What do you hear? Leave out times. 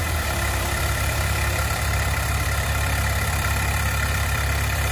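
Diesel engines of a small Komatsu crawler bulldozer and a dump truck running as they work, a steady low drone.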